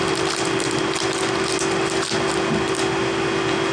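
Paper food wrapper crinkling in the hands as it is unwrapped, in short irregular crackles, over a steady low hum.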